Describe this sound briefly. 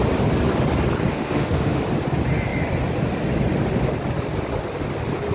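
Rough monsoon sea: breakers crashing and foaming surf washing in over a rock seawall, with wind buffeting the microphone. The surf swells and eases.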